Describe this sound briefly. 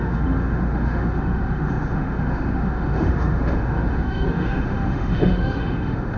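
Tama Toshi Monorail train standing at the platform, its running gear and onboard equipment giving a steady low hum and rumble.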